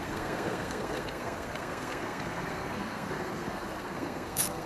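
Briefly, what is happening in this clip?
Sea water washing steadily against shoreline rocks.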